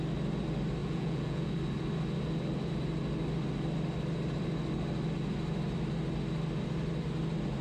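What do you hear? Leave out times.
Helicopter in cruise flight heard from inside the cabin: a steady, loud engine and rotor drone.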